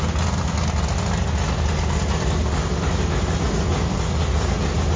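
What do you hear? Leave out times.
Dodge Dart drag car's Mopar stroker engine idling steadily through a newly fitted straight-pipe race exhaust, with a deep tone.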